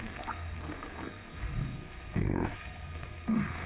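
Steady water and wind noise around a small kayak on a river. A short, low vocal grunt from the kayaker comes about two and a half seconds in, with a fainter one just after.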